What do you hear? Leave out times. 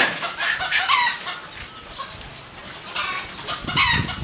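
Red junglefowl hens and roosters clucking and calling almost without pause, many short repeated notes overlapping.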